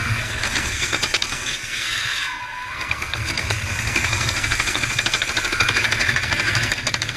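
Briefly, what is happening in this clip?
Rushing wind of a skydiving freefall buffeting a head-mounted camera's microphone.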